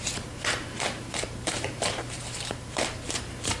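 A deck of tarot cards being shuffled in the hands: a faint, irregular run of short clicks and flicks as the cards slide and tap against each other.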